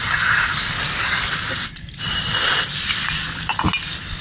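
Water spraying from a garden-hose nozzle onto a small metal motorcycle part as it is scrubbed with a brush. The spray breaks off briefly about two seconds in, and a few sharp clicks and knocks from the part and brush come near the end.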